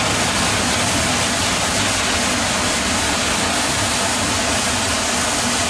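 John Deere tractor's engine running as it tows a loaded grain trailer away, a low hum under a steady rushing noise; the engine note eases off slightly as it draws away.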